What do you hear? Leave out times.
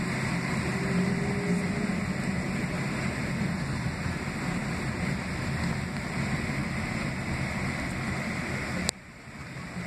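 Steady cabin noise inside a Boeing 767-300ER taxiing, its two General Electric CF6-80C2B6 turbofans running at taxi power: a constant rumble and hum with a few held tones.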